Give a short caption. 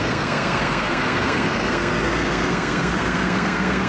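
Articulated diesel lorries and other road traffic driving past, their engines running with steady tyre and road noise.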